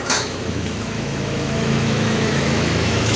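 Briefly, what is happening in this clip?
Metal parts and tools clinking a few separate times against each other and the concrete floor.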